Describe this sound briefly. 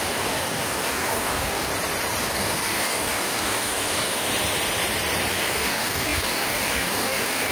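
Steady rushing of a mountain waterfall and its stream, an even roar of water with no breaks.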